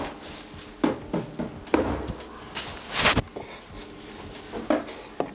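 Metal parts and mould blocks handled on a workbench: a scatter of sharp knocks and clinks, some ringing briefly, with a short rushing noise about two and a half seconds in.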